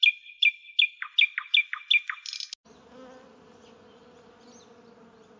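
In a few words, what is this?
honeybee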